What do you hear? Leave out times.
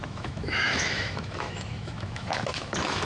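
Scattered clicks, taps and light knocks of a plastic fog-light trim bezel being pressed by hand into a car's front bumper as it is seated.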